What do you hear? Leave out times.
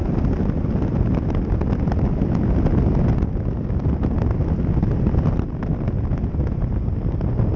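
Subaru WRX's turbocharged flat-four engine being driven hard through an autocross course.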